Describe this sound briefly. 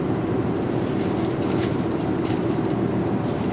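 Steady cabin noise of a Boeing 787-9 airliner in flight: an even, unbroken low drone, with a few faint clicks here and there.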